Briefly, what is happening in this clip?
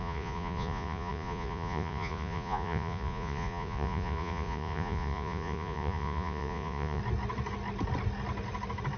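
KitchenAid tilt-head stand mixer running steadily, a constant motor hum as its flat beater turns an egg into cake batter in the stainless steel bowl.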